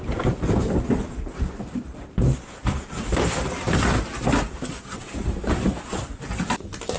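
Cardboard boxes and polystyrene foam packing being thrashed about and tossed. It is a run of irregular rustling, scraping and knocks, with a cluster of louder crashes from about two to four and a half seconds in.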